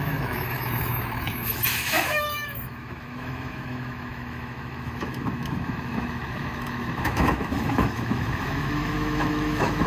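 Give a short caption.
Lodal EVO split-body garbage truck running, its engine note shifting as it moves and works, broken by four short loud bursts of noise.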